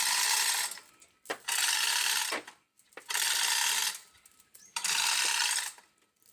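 Hand-operated hoist ratcheting as it lifts a car engine: five rattling strokes of about a second each, spaced about a second and a half apart.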